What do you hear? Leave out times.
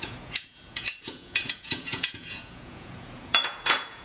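Metal installation rod clinking and tapping inside a steel sampler housing as a seal is pushed down and seated, a run of quick sharp clicks.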